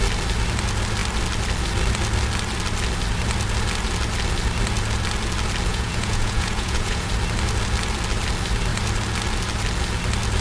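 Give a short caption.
Steady rain falling with no thunder, an even hiss over a low rumble.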